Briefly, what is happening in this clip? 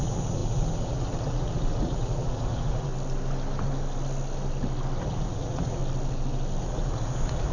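Boat's Suzuki DF140A four-stroke outboard motor idling with a steady low hum, with water lapping against the hull.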